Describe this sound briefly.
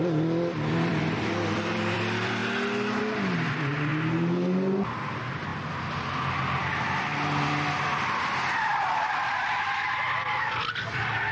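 A sport motorcycle's engine revs hard as it passes.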